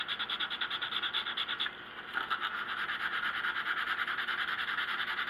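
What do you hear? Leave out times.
Sandpaper rubbed back and forth by hand over wood filler in a wooden radio cabinet's veneer, sanding the patch smooth: a steady, rapid scratching that stops briefly a few times.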